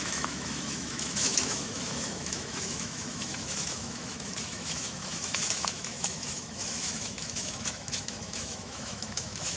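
Steady outdoor background noise, a low rumble with a hiss above it, dotted with faint scattered clicks and a couple of brief chirps.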